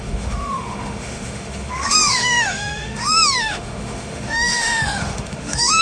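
Newborn kitten mewing: a couple of faint cries, then from about two seconds in, four louder high-pitched cries about a second apart, each rising and then falling in pitch.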